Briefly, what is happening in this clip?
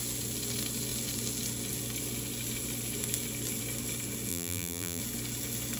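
Bacon strips sizzling in a dry pan, cooking in their own fat with no oil added.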